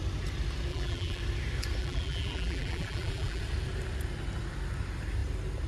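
A steady low rumble, with a few faint clicks and a faint, brief high glide in the first half.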